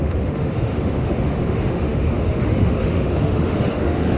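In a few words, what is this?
ocean surf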